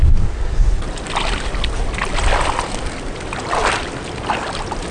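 Water splashing and sloshing in short, irregular bursts.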